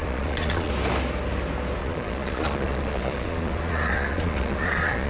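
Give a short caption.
Wooden spatula stirring chunky mango pickle in a plastic bucket, with a few faint clicks and scrapes.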